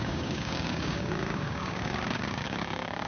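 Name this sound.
lawn mower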